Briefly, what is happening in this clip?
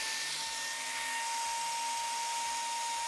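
A biscuit joiner with a dust-extraction hose runs with a steady high whine and a rush of air.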